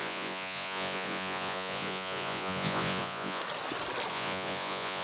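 Small creek's water flowing steadily, an even rushing babble, with a few faint clicks about three seconds in.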